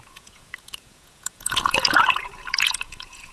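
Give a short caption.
Underwater sound recorded by a submerged camera: scattered sharp clicks and crackles.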